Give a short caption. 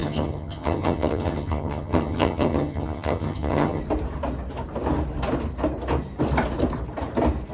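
Bosch front-loading washing machine drum turning a wet load of laundry: a low motor hum under a steady stream of soft knocks and clicks as the clothes tumble.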